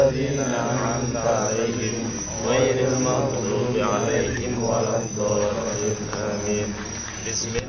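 Night insects chirping steadily in a high, even trill, under a man's low murmured prayer recitation that the insects' sound runs beneath.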